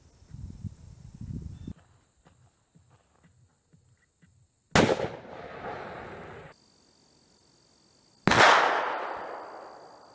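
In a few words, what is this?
rifle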